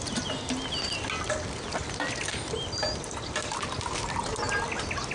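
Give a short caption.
Tea poured from a kettle into a tin mug, with scattered small crackles and clicks from a campfire of glowing embers and a few short bird chirps.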